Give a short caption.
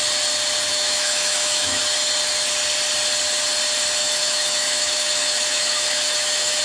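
Maxhealth handheld vacuum cleaner running steadily, its rear exhaust blowing hot air onto the washed filter to dry it. A constant motor hum with an even hiss of air.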